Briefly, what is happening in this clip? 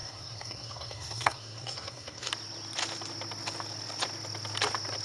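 Steady high-pitched insect chorus, with irregular footsteps and short clicks as someone walks through tall grass.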